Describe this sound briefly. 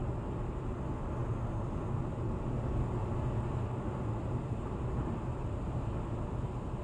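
Steady road noise inside a car cruising at freeway speed, about 76 mph: tyre noise on concrete pavement with a low drone from engine and drivetrain.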